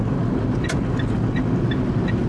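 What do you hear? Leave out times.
Tyre and road noise inside an electric car's cabin.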